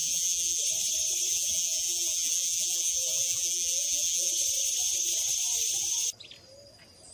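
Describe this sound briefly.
Birds chirping and calling, the soundscape changing abruptly several times.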